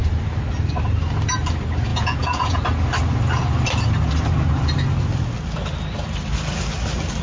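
A low steady rumble that eases off about five and a half seconds in, with scattered light clicks and one sharper click about three and a half seconds in.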